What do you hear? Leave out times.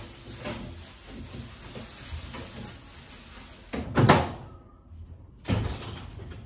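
Plastic rubbish bags rustling and handled in a pull-out kitchen bin drawer, with scattered knocks.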